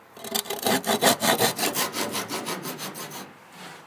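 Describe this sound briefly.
Tenon saw cutting a slot through a wooden boat stem.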